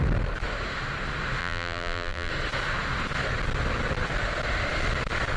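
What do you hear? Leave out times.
Small plane's engine and propeller droning through the open jump door.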